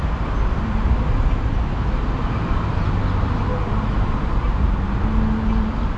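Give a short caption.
Steady city road traffic: cars driving through a multi-lane junction, a continuous rumble of engines and tyres that swells as a few vehicles pass close by.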